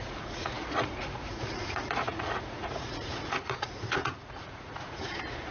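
Hands handling a Poulan chainsaw's chain, bar and plastic side cover: scattered light clicks and clacks of chain links and hard plastic, with the loudest few knocks a little past halfway.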